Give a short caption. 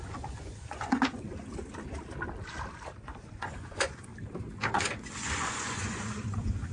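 Seawater poured from a plastic bucket into a boat's fish cooler.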